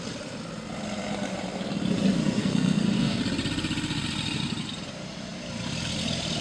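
American alligators bellowing: a deep, engine-like rumble from several animals together. It swells to its loudest about one and a half to two and a half seconds in, eases off, then rises again near the end.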